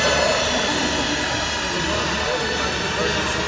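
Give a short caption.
Steady high-pitched whine of small electric radio-controlled aircraft motors and propellers in flight, several tones held at once.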